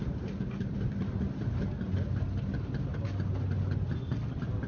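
A van's engine running slowly with a steady low hum, mixed with the shuffle of many footsteps of a walking crowd.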